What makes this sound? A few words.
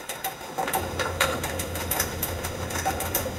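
screwdriver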